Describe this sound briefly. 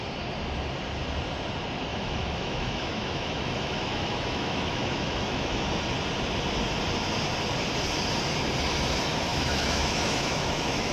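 E7 series Shinkansen train pulling out of the station, the running noise of its cars growing steadily louder as it gathers speed.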